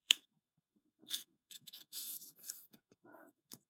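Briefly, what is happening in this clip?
A small sheet of origami paper being handled and folded by hand.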